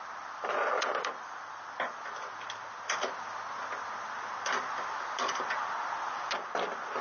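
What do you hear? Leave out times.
Sharp metal clicks and clinks, about six spread unevenly through the stretch, as a replacement cable tailgate strap and a washer are handled and fitted onto the side stud of a Chevy S-10 tailgate. A steady hiss runs underneath.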